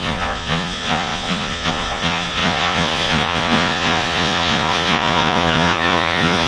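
Steam locomotive working steadily, its exhaust beats coming about three a second over a constant hiss.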